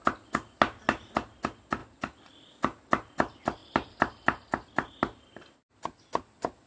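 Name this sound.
chopping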